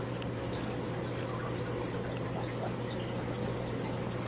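Aquarium water trickling and dripping with small scattered ticks, over a steady low hum.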